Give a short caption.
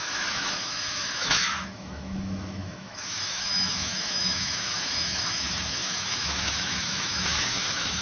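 Fiber laser tube cutter cutting thin stainless steel pipe.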